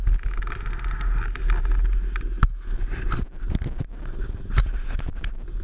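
Action camera being handled and turned around: repeated sharp knocks and rubbing against the mount over a steady low rumble.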